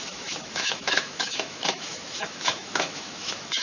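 A deck of tarot cards being shuffled by hand: a run of short card slaps, about two or three a second, the first the loudest.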